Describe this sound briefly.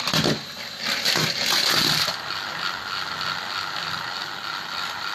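Small electric motors and gears of battery-powered Plarail toy trains whirring steadily on plastic track, with wheel clicks.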